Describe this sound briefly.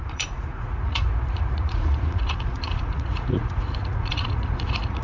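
Scattered small metallic clicks and clinks of a socket on a long extension, turned by hand to snug down the knock sensors in the block valley of an LS V8. They sound over a steady low background rumble.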